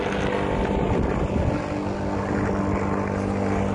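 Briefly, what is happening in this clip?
Corded electric lawn mower running with a steady motor hum.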